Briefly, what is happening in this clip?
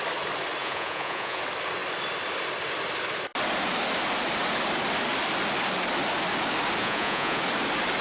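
Heavy-lift CH-53 helicopter running on the ground, its rotor and turbine noise dense and steady, changing abruptly in level and tone several times.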